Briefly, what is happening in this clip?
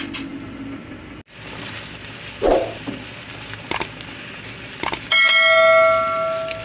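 Metal ladle knocking a few times against a stainless steel pot over the steady bubbling of boiling chicken broth.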